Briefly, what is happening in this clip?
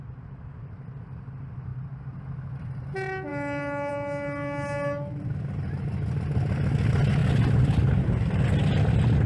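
English Electric Class 50 diesel locomotive.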